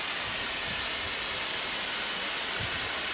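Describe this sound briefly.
Shower head spraying water.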